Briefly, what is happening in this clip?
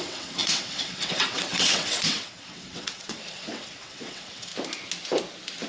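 Sharp clinks and knocks of cooking at an open wood fire: a metal pot, lid and ladle and the firewood being handled.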